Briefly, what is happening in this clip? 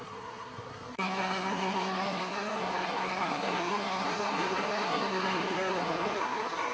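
Steady engine noise.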